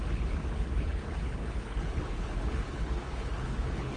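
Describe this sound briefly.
LM-68M3 tram heard from inside the car while running along the line: a steady low rumble of the running gear on the rails, with no sudden events.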